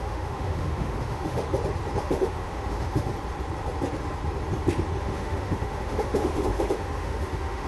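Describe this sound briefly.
Passenger train running at speed, heard from outside the coach window or door: a steady rumble of wheels on rail with a constant high hum and irregular clicks and knocks as the wheels pass over the rails.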